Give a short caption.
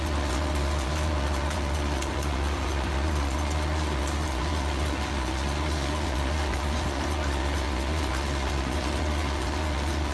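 Miniature park train's engine running steadily as the train rolls along its track, a constant low drone with steady tones above it.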